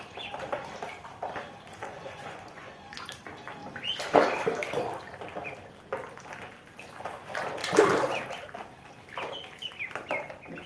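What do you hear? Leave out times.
Ducklings paddling and dabbling in a plastic basin of water.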